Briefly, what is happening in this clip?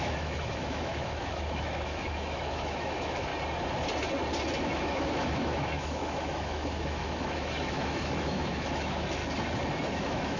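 Indian Railways passenger train running along the track, heard from one of its own coaches: a steady rumble of wheels on rail, with clickety-clack over rail joints now and then.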